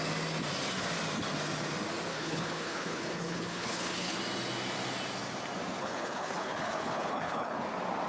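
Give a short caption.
Road traffic passing.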